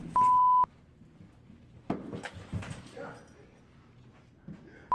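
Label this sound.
censor bleep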